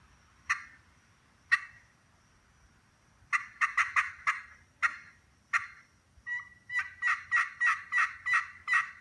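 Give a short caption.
Turkey pot call with a glass playing surface in an ambrosia maple pot, worked with a striker. It gives a few sharp single clucks.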